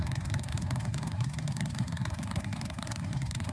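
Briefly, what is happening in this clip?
Carbureted 111-cubic-inch S&S V-twin of a 2006 American Ironhorse Texas Chopper running steadily through its custom exhaust.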